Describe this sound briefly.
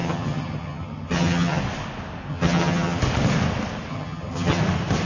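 Fireworks display: aerial shells launching and bursting in rapid succession, a dense run of sharp bangs.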